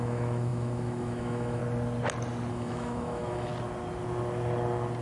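A golf iron striking the ball: one sharp, short click about two seconds in. A steady, low engine drone runs underneath.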